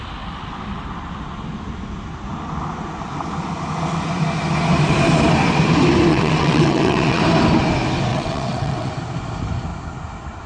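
Electric Siemens Avanto (U 25500) tram-train passing close by. Its running noise builds and is loudest for a couple of seconds as it goes past, then fades away.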